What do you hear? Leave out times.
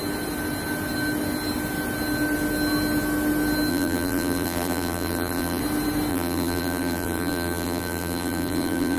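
Steel-bar induction hardening and tempering line running: a steady machine drone with a constant low hum and a fainter, higher whine over it.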